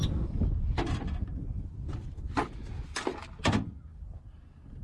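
Trunk lid of a 1973 Ford Mustang Mach 1 being opened: a string of sharp clicks and knocks from the latch and lid over a low rumble.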